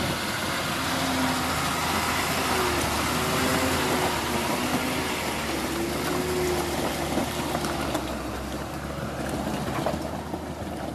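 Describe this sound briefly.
Heavy diesel truck engines running as trucks crawl through mud.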